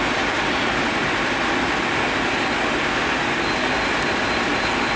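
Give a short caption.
Steady background noise: an even hum and hiss that holds unchanged, with no distinct events.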